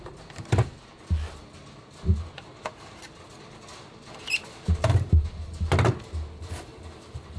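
Power tools and a dust extractor hose being handled and set down on a wooden workbench: a string of dull thumps and sharper clicks, thickest around four and a half to five and a half seconds in.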